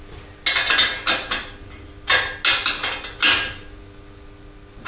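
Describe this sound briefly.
Hands working the tyre on a Helkama Jopo bicycle's front wheel.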